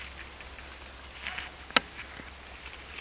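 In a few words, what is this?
rustling brush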